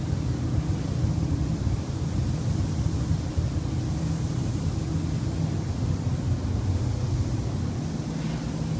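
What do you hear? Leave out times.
Compressed-air gravity-feed spray gun hissing steadily as it sprays paint onto a car body, over a steady low hum.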